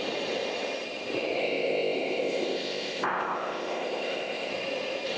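Steady rushing hiss of an open aircraft radio channel with in-flight engine and air noise behind it. A click about halfway through changes the hiss, and another click comes near the end as the next transmission is keyed.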